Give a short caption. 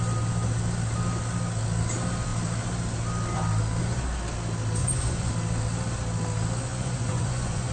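Caterpillar crawler dozer's diesel engine running steadily as it works brush.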